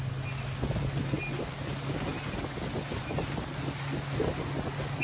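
Boat's outboard motor running with a steady hum, with wind buffeting the microphone.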